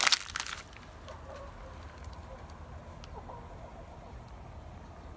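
Plastic zip-top bag crinkling under a hand in a short burst about the first second, then a low steady rumble.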